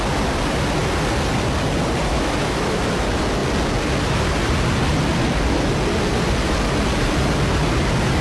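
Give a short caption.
Simulated Saturn V rocket launch sound from an augmented-reality app: steady engine noise, heaviest in the low end.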